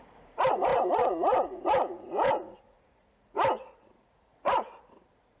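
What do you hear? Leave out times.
Dogs barking at passers-by from behind a fence, territorial barking at people walking down the street. A few single barks come first.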